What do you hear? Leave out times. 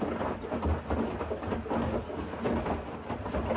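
Bosch Series 6 i-dos front-loading washing machine in its wash phase: the drum turning and tumbling a wet load, with water sloshing and many small splashes and knocks against the door glass.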